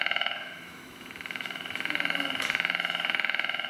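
Prepared guitar giving a rapidly pulsing, buzzing drone of several sustained high tones, fading about a second in and swelling back up.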